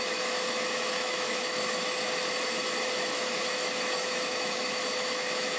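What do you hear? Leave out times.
Bagless upright vacuum cleaner running steadily at full suction: a loud, even rush of air with a steady high whine from the motor over it.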